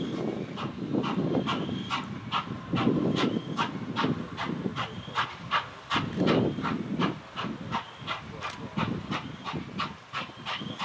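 Norfolk and Western J-class 4-8-4 steam locomotive 611 passing slowly under steam: a steady hiss with an even, sharp beat about three times a second.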